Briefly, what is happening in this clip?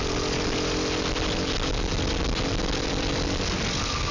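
Rental go-kart's small engine running hard, heard from the driver's seat over a heavy rushing of wind on the microphone.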